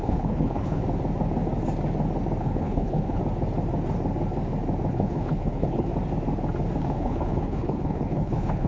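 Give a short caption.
Steady low rumble of an engine running, unchanging in level, with a few faint clicks over it.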